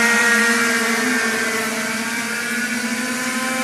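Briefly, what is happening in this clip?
Radio-controlled helicopter and home-made tricopter flying, a continuous high-pitched motor and rotor whine. Its pitch rises and falls as they manoeuvre.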